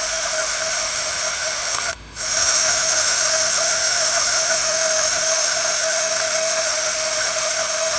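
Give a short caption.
Fidget spinner spinning on its ball bearing, a steady even whir with a clear hum.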